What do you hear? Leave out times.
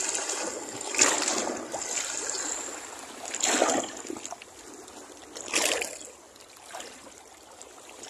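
Small sea waves splashing and washing in.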